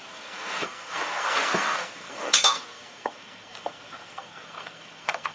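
A laptop RAM module being handled and fitted into a MacBook Pro's memory slot: a rustle of hands, then a few sharp little clicks and scattered light taps of plastic and metal as the module is seated.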